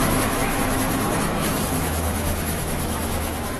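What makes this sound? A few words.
pencil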